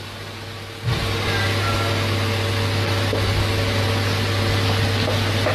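A steady low hum, with a few level tones in it, that jumps louder about a second in. A few light clicks fall in the second half.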